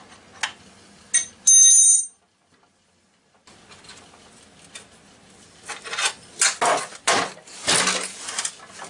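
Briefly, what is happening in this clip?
Workshop handling noises: scattered clicks, knocks and clatter of metal parts as a router is fitted into a bench-top router table.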